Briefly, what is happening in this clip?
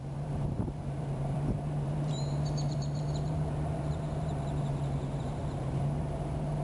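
Car engine running and tyres rolling at low speed, heard from inside the cabin as a steady low hum with road noise.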